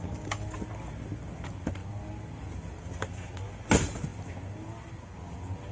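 Axe chopping into a wooden log: a lighter strike at the start and one sharp, loud strike about three and a half seconds in, with a few faint knocks between.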